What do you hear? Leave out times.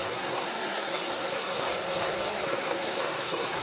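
Cheerson CX-20 quadcopter's four brushless motors and propellers whining steadily as it holds a low hover.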